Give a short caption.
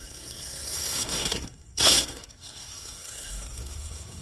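Radio-controlled model mud truck driving across grass.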